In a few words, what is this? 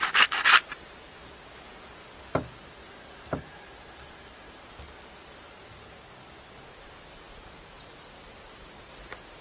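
salt grinder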